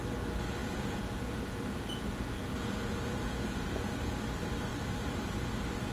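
Steady hum and hiss of running machinery, with several faint steady tones held throughout.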